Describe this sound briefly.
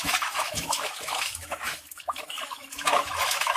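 Water splashing and sloshing in a plastic tub as a hand scoops and pours it over an Asian palm civet being bathed, in uneven bursts.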